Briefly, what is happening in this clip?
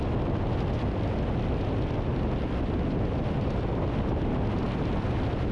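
Steady wind rush on the microphone mixed with the engine and tyre noise of a Triumph Tiger 1200 motorcycle cruising at highway speed.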